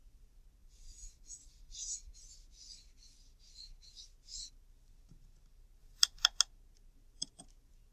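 Watercolour brush swept back and forth across paper in a quick run of short brushing swishes, then a few sharp clicks as the brush knocks against the pan watercolour set while picking up more paint.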